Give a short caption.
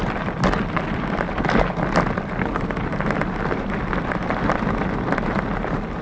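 Bicycle tyres rolling over a gravel and dirt trail: a steady crunching hiss dense with small clicks and rattles from the bike.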